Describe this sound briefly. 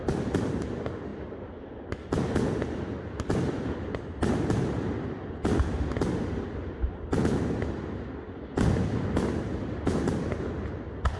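Fireworks display.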